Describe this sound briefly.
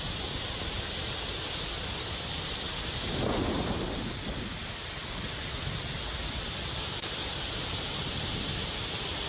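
Floodwater pouring over a spillway: a loud, steady rush of water.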